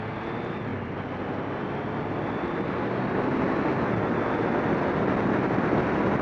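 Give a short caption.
Motorcycle riding at speed on a mountain road.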